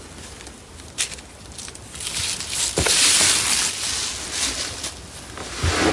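Plastic bubble wrap rustling and crinkling loudly for about two seconds as it is pulled away, followed by a softer rustle with a couple of low knocks near the end.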